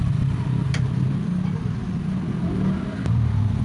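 A motor vehicle engine running steadily with a low drone, with two light metallic clicks, about a second in and just after three seconds, from shock absorber parts being handled.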